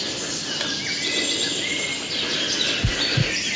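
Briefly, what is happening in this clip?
Birds chirping and singing.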